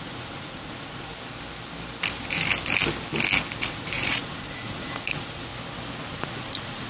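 Small plastic and brass gear train of a home-made SCARA plotter arm clicking as its stepper motors drive it: a quick run of sharp ticks about halfway through, then two single clicks, over a faint steady hum.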